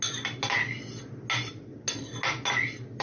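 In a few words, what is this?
spoon and bowl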